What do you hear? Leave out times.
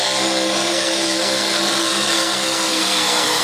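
Supercharged four-wheel-drive pulling truck's engine at high revs through a pull.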